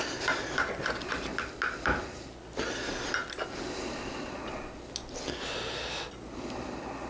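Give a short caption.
Knife and fork clicking and scraping against a plate while a piece of grilled chicken breast is cut off.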